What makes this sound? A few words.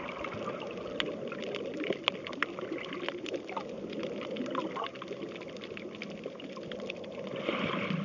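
water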